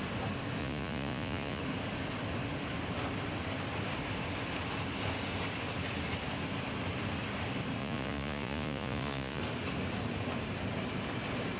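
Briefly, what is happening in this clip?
Railway tank wagons of a freight train rolling past close by, their wheels running steadily on the rails.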